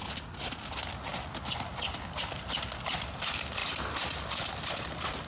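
Horse trotting on a wet sand arena surface: a steady run of hoofbeats, loudest as it passes close by about three and a half seconds in, then fading as it moves away.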